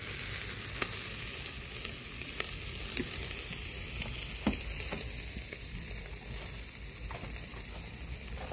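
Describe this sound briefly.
Chicken and green-onion skewers sizzling on a wire-mesh grill.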